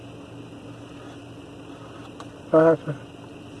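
Car radio turned right down with the volume knob: a faint steady hum in the cabin, broken once by a brief snatch of a voice from the speakers a little under three seconds in.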